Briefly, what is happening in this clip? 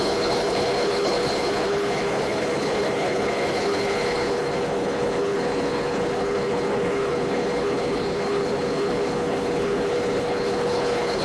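Helicopter in flight heard from inside the cabin.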